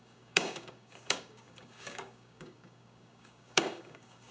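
Sharp plastic clicks and knocks as Brother LC401 ink cartridges are pressed down, unlatched and pulled out of the printer's cartridge bay. Three loud clicks, the first about half a second in and the last near the end, with a few fainter ones between.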